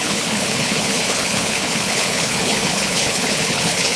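Water gushing steadily from a solar irrigation pump's discharge pipe and splashing into a concrete tank, an even hiss that does not change.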